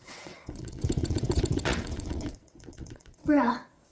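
A rapid run of light clicks or taps for about two seconds, starting just under a second in, followed by a brief bit of a child's voice near the end.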